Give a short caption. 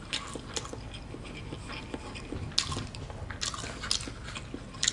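Close-miked chewing of a mouthful of fried rice.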